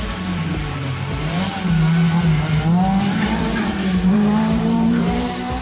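Suzuki Swift Sport rally car's four-cylinder engine revving hard as the car passes, its pitch climbing and dropping again and again through gear changes.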